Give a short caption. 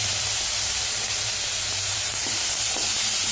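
Chopped onion and tomato sizzling in hot mustard oil in a metal wok, stirred with a perforated metal spatula that scrapes and now and then clicks sharply against the pan.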